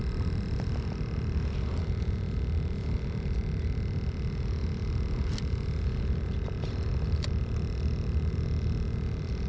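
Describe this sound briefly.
Kayak's electric motor running with a steady hum over a low rumble of water and wind.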